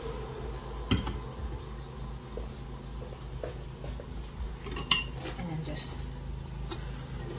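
Utensils clinking against a stainless steel pot as a cup of sugar is added to water and stirred in with a plastic spoon. There are two sharp clinks, one about a second in and a louder one about five seconds in, over a low steady hum.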